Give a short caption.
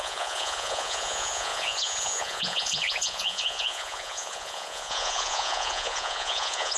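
Steady rush of a flowing stream, with birds chirping over it in short calls and a few rapid high trills.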